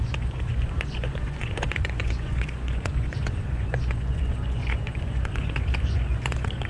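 Several cats crunching dry kibble together: a dense, irregular patter of small crunches and clicks over a low steady rumble.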